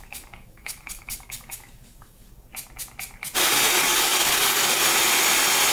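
Aerosol hair spray can rattled in quick runs of clicks, then sprayed in one steady loud hiss that starts abruptly about three seconds in.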